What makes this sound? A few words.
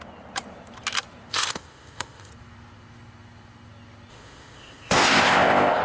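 rifle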